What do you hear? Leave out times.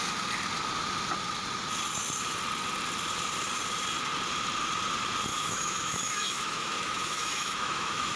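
Band saw running steadily with a high, even whine, its blade sawing short acacia logs into boards.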